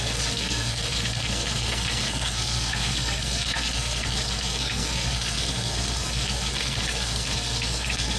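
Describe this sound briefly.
Hot oil sizzling steadily in a cast-iron skillet as battered fish fillets and spoonfuls of hush puppy batter fry, with occasional small crackles. A faint steady low hum sits underneath.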